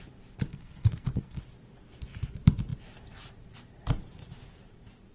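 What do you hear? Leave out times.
Typing on a Microsoft Wedge Bluetooth keyboard: irregular key clicks.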